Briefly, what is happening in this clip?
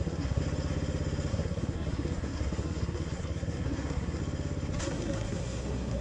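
Portable bandsaw sawmill's engine running steadily under load as the band blade cuts along a frozen ash log.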